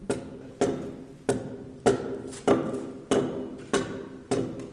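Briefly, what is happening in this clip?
Axe hewing the side of a squared log beam.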